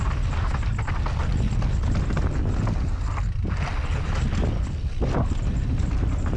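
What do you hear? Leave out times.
Mountain bike descending a dry, rocky dirt trail: wind buffeting the camera microphone in a steady low rumble, with frequent short clatters as the tyres and bike hit stones and bumps.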